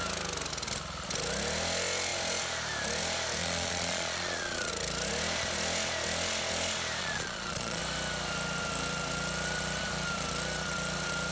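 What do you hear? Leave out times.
Honda GCV160 single-cylinder four-stroke engine running while starter fluid is sprayed into its intake.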